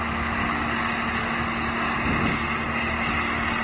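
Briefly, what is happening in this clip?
Off-road SUV engine running hard and steady under load as the vehicle climbs a muddy slope with its wheels spinning.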